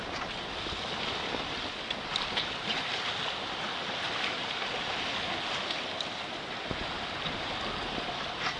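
Wind buffeting the microphone over the steady rush of sea water along the hull of a sailing yacht under way in choppy water.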